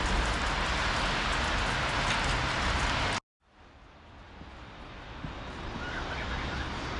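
Outdoor ambience: a steady rumble and hiss that cuts off abruptly about three seconds in, then fades back in more quietly.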